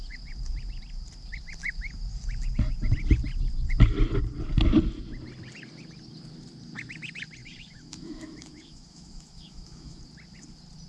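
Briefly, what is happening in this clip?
Month-old goose goslings peeping in short high calls while grazing.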